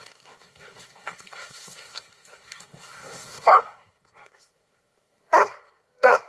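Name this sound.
dog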